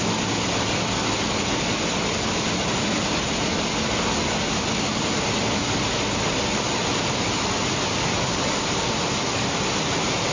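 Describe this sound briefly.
Wheat flour milling line running: roller mills and pneumatic conveying give a loud, steady mechanical rush and hum with a faint steady tone.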